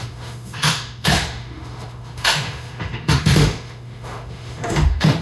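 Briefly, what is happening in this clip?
Metal carpet power-stretcher parts clunking and clicking as they are handled and set against the wall.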